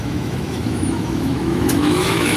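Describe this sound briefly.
Busy night-market street ambience: a steady din of crowd voices mixed with road traffic and motorbikes.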